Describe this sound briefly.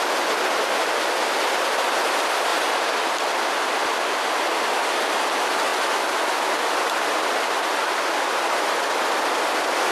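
Ocean surf breaking on a beach: a steady rushing wash with no single wave standing out.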